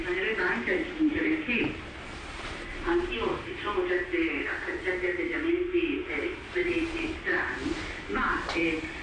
Ascolto il tuo cuore, città. I listen to your heart, city. Several chapters **SCROLL DOWN FOR ALL RECORDINGS** - “Shopping au marché ouvert sur la place at the time of covid19” Soundwalk
“Shopping au marché ouvert sur la place at the time of covid19” Soundwalk
Chapter XXXI of Ascolto il tuo cuore, città. I listen to your heart, city.
Thursday April 2nd 2020. Shopping in the open air square market at Piazza Madama Cristina, district of San Salvario, Turin, twenty three days after emergency disposition due to the epidemic of COVID19.
Start at 10:44 a.m., end at h. 11:11 a.m. duration of recording 26’58”
The entire path is associated with a synchronized GPS track recorded in the (kml, gpx, kmz) files downloadable here: